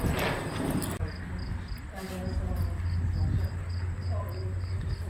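Crickets chirping in an even rhythm of about three chirps a second, starting about one and a half seconds in over a steady low rumble.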